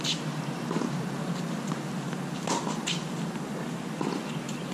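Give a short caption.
Tennis balls struck by rackets and bouncing on a hard court during a rally.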